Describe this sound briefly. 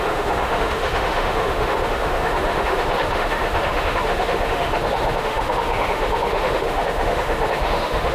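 Steam locomotive hauling a passenger train, its exhaust chuffing in a steady, rapid beat.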